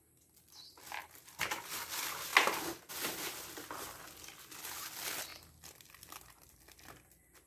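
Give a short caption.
Clear plastic wrapping crinkling and rustling in several separate bursts as the wrapped rack parts are handled.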